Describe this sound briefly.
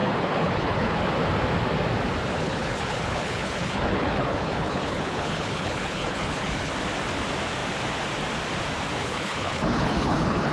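Steady rushing hiss of a waterfall and creek.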